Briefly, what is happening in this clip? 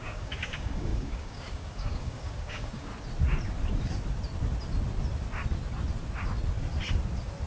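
Wind rumbling on the microphone, with faint birdsong of small high chirps repeating and a few short bird calls scattered through.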